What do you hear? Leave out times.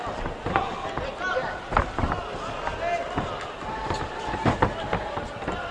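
Sounds of an amateur boxing bout in an arena: scattered short thuds of gloves and feet on the ring canvas, over shouting voices from the crowd and corners.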